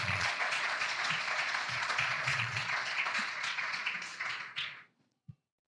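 Church congregation applauding, a dense patter of many hands clapping that thins out and stops about four and a half seconds in.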